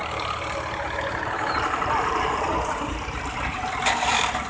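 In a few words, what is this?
tractor engine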